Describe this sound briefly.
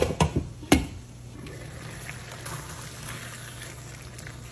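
Stovetop cooking sounds with a steady low hum.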